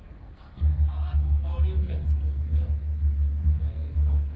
Freedom Square, Taiwan - drums
Distant drums being rehearsal, Sony PCM D50 + Soundman OKM II
台北市 (Taipei City), 中華民國